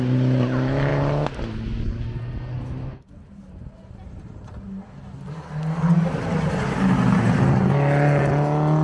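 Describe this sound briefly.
Several rally cars driven hard on a gravel stage, among them a Mitsubishi Lancer Evolution and a Subaru Impreza with turbocharged four-cylinder engines: each engine revs high, drops and climbs again through gear changes as the car slides past.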